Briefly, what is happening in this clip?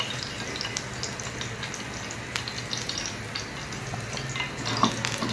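Thick kadhi of yogurt and gram flour boiling in an aluminium pot, with occasional sharp bubble pops over a soft hiss and a steady low hum.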